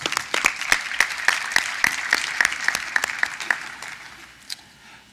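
Audience applauding, with sharp individual claps, dying away about three and a half seconds in.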